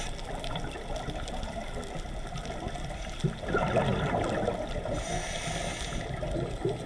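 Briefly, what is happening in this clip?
Underwater ambience picked up through a camera housing on a scuba dive: a steady muffled rumble of water. Over it, the diver's regulator breathing cycles.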